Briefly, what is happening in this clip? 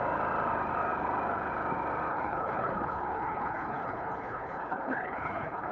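Harley-Davidson Sportster's V-twin engine running with wind noise as the bike rolls slowly, the sound easing off gradually.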